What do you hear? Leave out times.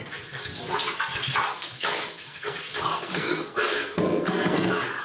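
Water splashing and sloshing in a filled bathtub as a person shifts in it and pours liquid from a shaker bottle over himself, in irregular surges.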